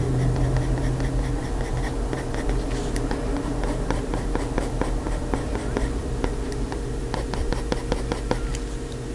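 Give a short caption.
Derwent Drawing Pencil shading on paper: many rapid scratchy strokes, over a steady faint hum.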